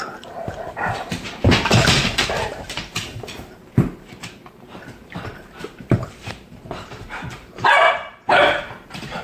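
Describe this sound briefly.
Dogs at play.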